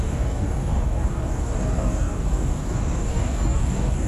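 Steady jet aircraft noise on an airport apron: a continuous roar with a thin, steady high whine, and wind buffeting the microphone.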